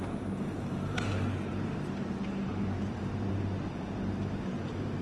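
Steady background of an indoor ice rink hall: a low, even hum under a soft hiss, with one faint click about a second in.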